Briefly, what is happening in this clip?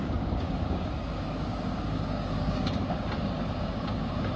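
Diesel engine of a JCB 3DX backhoe loader running steadily.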